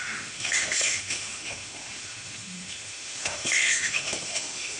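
Steel slotted ladle stirring and scraping chunks of goat liver through masala in an aluminium kadai, the mix sizzling as it fries. Louder scrapes come about half a second in and again about three and a half seconds in.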